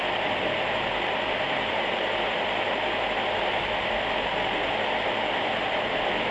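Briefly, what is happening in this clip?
Steady sizzling hiss of cut vegetables (drumsticks, brinjal, potato, beans) sautéing in oil in a frying pan, with no distinct clatter from the wooden spatula.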